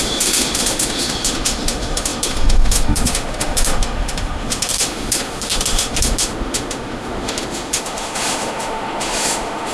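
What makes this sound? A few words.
coffee beans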